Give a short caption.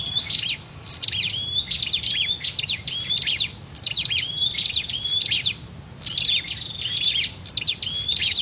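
Prinia (prenjak) calling without let-up: sharp, rapid chirps repeated over and over.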